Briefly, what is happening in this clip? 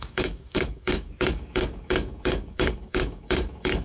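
Small chrome-plated metal parts of a double hole punch clicking and tapping against each other as they are fitted together by hand.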